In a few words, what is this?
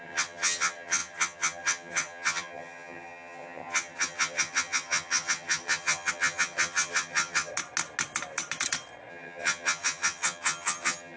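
radio solenoid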